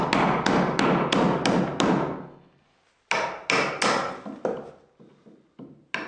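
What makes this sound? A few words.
hammer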